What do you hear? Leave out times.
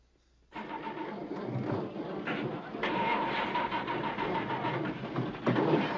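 Film soundtrack.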